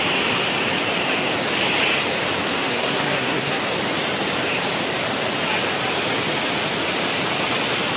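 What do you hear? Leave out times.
A waterfall in spate, brown floodwater rushing over broad rock ledges in a steady, loud rush of water.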